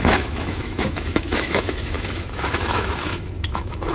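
Plastic cling film crinkling and rustling as it is pulled off a baking dish, with a sharper crackle right at the start and fainter rustles after.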